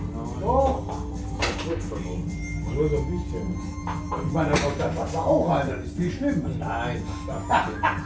Dahlhausen, Bochum, Deutschland - gaststätte heinrichsbauer
gaststätte heinrichsbauer, kassenberger str. 16, 44879 bochum
Bochum, Germany, 17 May, ~18:00